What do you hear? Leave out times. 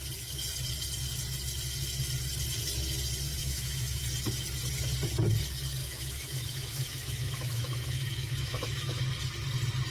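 Kitchen tap running steadily into a stainless steel sink as it fills, with a few short knocks.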